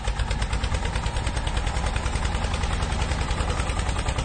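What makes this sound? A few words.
engine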